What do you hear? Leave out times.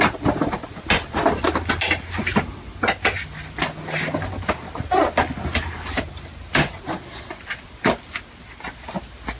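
Hands tying a trellis net's elastic cord ends onto grow-tent poles: irregular light clicks and taps from the net's fittings knocking against the poles.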